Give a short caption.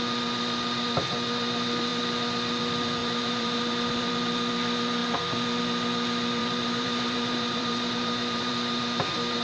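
Homemade 3D printer's stepper motors whining steadily as the print head moves, over a steady hiss.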